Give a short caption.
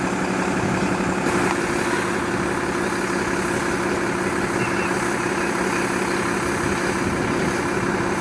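A heavy truck engine idling steadily, a constant low drone.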